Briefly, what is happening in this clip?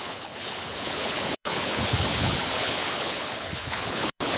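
Small surf waves washing onto a sandy beach, a steady wash of noise.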